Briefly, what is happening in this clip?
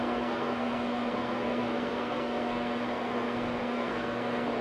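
Steady electrical hum with an even hiss from a Bertan 210-01R high-voltage power supply running into a 2 kΩ load.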